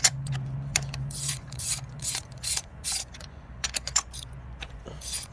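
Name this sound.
ratchet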